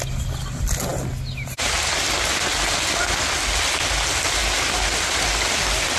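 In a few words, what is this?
rain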